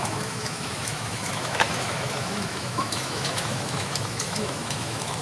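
Steady outdoor background hiss with a few faint sharp clicks, the clearest about one and a half seconds in.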